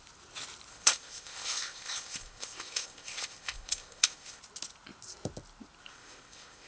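Dry husks and silk being stripped and snapped off a ripe popcorn-maize cob by hand: crisp crackling and rustling with irregular sharp snaps, the loudest about a second in.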